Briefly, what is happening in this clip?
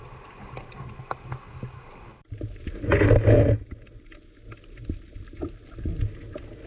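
Sea water sloshing and gurgling close to the microphone.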